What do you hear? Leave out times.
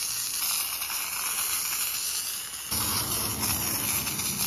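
Aerosol can of truck bed liner spray paint spraying with a steady hiss, as the coating goes onto the aluminum hull.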